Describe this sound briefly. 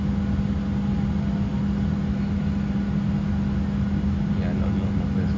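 Steady low drone inside a Southwest Airlines Boeing 737 cabin while the aircraft stands still, with faint passenger voices now and then.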